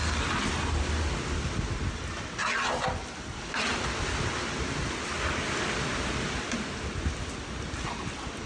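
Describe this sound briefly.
A metal spoon scraping and knocking against a metal pan as it stirs thick, sticky glutinous rice with jackfruit, with a low sizzle from the cooking mixture underneath. The scrapes come in irregular strokes, a few sharper knocks among them.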